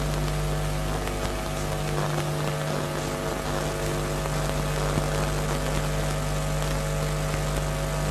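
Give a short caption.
Steady electrical mains hum with hiss from a public-address sound system left open between scenes.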